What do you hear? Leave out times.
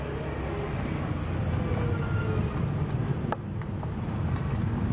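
Wooden pestle grinding peanut sauce on a ceramic plate, scraping with a few sharp knocks against the plate, over a steady low rumble like street traffic.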